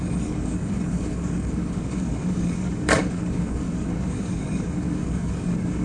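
Steady low mechanical hum, with a single sharp tap about three seconds in.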